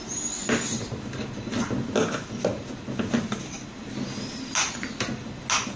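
Small pliers gripping and pulling old, worn nails out of a wooden block: about five sharp, separate clicks, the loudest two about four and five seconds in.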